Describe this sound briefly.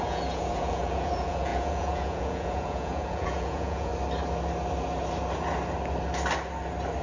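Hitachi Zaxis 225USR excavator's diesel engine running steadily with a constant whine over it, while its steel-cutter shear works the steel frame.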